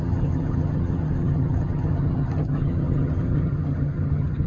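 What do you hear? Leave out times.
Old Dodge truck's engine running as it drives, heard from inside the cab.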